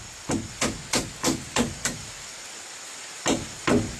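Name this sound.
hammer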